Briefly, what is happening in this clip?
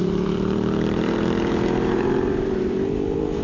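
Motorcycle engine heard from on board while riding, its pitch rising and falling again and again as the rider accelerates and eases off through a run of bends, over steady wind rumble.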